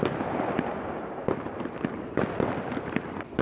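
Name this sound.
fireworks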